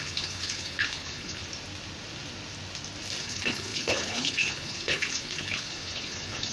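Chopped onion sizzling in hot oil in a wok, stirred with a metal spatula that scrapes and knocks against the pan several times, about half a second in and again midway through.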